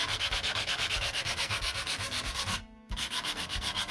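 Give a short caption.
Hand sanding of a wooden board with sandpaper wrapped on a sanding block: rapid back-and-forth rasping strokes.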